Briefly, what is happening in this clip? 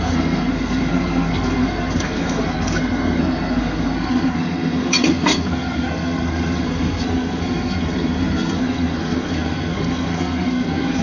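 Kitchen cooking sounds at a stainless-steel pot: liquid poured in and a spoon stirring the soup, over a steady low hum.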